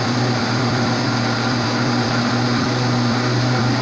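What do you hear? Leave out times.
Countertop blender running, blending fruit with kefir into a smoothie.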